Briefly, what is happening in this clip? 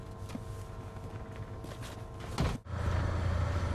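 Steady electrical hum with faint scattered ticks.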